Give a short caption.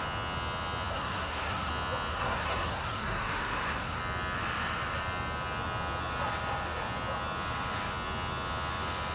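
Electric hair clippers running steadily as they shave a man's head down to the scalp.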